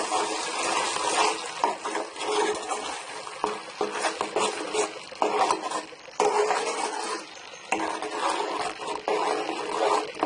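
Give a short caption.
Ground onion, garlic and green-chili paste sizzling steadily in a hot pan.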